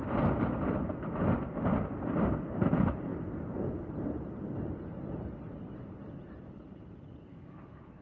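Deep rumble of a high-rise tower collapsing in a demolition. It surges several times over the first three seconds, then dies away slowly.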